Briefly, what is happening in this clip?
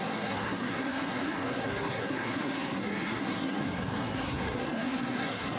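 Double-stack intermodal freight cars rolling past, steel wheels clattering and rumbling on the rails.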